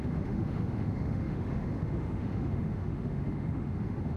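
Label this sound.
airplane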